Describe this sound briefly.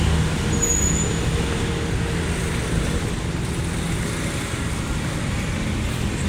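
Road traffic: cars and motor scooters running past, a steady low rumble.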